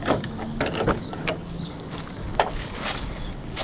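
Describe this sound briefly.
A car door being opened by hand, its handle and latch clicking, among footsteps and scattered knocks of handling.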